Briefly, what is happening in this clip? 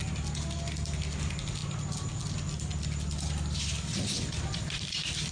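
Puppies' claws and paws pattering and scrabbling on a hard floor as they play-fight.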